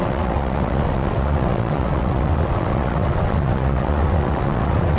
光復路二段2巷, East Dist., Hsinchu City - next to the highway
Early in the morning next to the highway, Zoom H2n MS+XY